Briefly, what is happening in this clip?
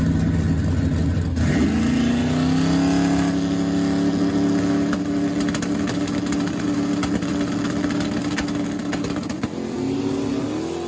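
LSX V8 in a rear-mount-turbo Chevy Colorado drag truck.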